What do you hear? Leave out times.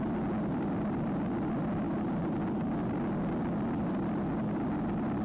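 Steady, deep cabin noise of a Boeing 737-800 in its climb after takeoff: its CFM56 jet engines and the airflow over the fuselage, heard from a window seat inside the cabin.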